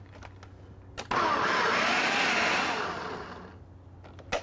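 Food processor motor running in a short burst of about two seconds, blending avocado salsa ingredients, its pitch wavering as the blade churns, then winding down. A click comes just before it starts and another near the end.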